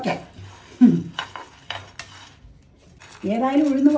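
Wooden spatula stirring and scraping dry grains around a non-stick frying pan as they dry-roast, with several sharp scrapes and clicks in the first two seconds. A woman's voice comes in near the end.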